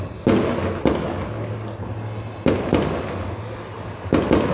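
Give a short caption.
Aerial fireworks display.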